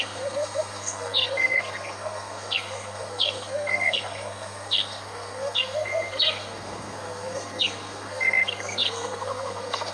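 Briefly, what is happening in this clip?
Birds calling.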